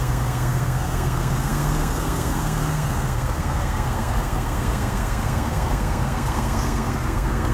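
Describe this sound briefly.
Classic muscle car engines running at cruising speed on the road, a steady low engine drone under road and wind noise.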